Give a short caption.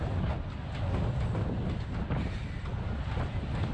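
GE 80-ton diesel-electric switcher under way, its diesel engine running steadily beneath irregular clicks and clatter of the wheels over the rail joints.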